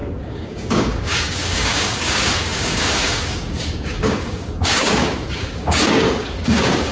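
Plastic wrapping rustling as it is pulled off the bottom end of a stainless steel worktop panel, then several sharp scuffs and knocks from about four and a half seconds in as the panel shifts on cardboard.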